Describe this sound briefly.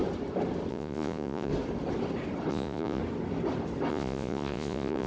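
Tatra-Yug K1M8 articulated tram running along the line, heard from inside the passenger car: a steady rumble of wheels and running gear with frequent irregular knocks and rattles.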